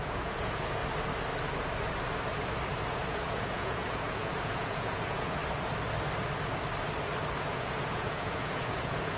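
Steady rushing of a swollen river running over rocky rapids.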